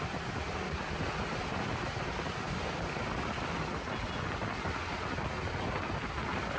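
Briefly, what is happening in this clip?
Steady wind rush on the microphone mixed with motorbike and traffic noise while riding.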